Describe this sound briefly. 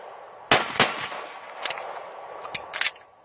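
Pistol shots fired in uneven groups, with a faint ringing tone lingering between them.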